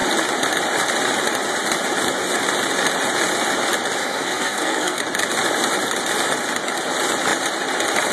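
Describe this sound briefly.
Hail and heavy rain pelting window glass in a dense, steady clatter of countless small hits, loud enough that the listener says they can't even hear.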